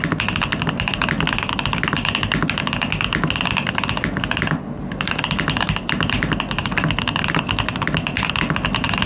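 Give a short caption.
Continuous fast typing on a custom mechanical keyboard with SP-Star Polaris Grey switches, Aifei Yuru ABS keycaps, a top-mount acrylic plate with plate foam and an acrylic case: a dense run of keystrokes with a few brief pauses.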